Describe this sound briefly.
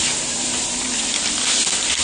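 Steady background hiss with a faint low hum, and a few light knocks scattered through.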